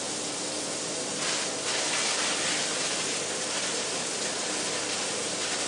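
Green beans and diced carrot, celery and onion frying in macadamia nut oil in a pan: a steady sizzle, a little stronger about one and a half seconds in.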